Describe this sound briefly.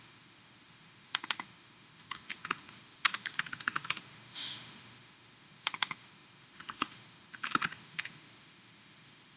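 Computer keyboard keys tapped in irregular short flurries.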